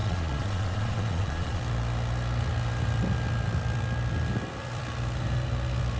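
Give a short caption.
Ford 3610 tractor's three-cylinder diesel engine running steadily under load while it pulls a tined implement through the soil. The engine note changes abruptly a few times.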